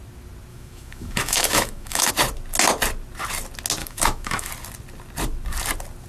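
Clear slime coloured with pink and red eyeshadow being squished and folded by hand, giving a string of short crackles and pops that start about a second in and fade out near the end.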